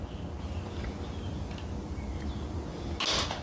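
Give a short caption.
Small hardware being handled.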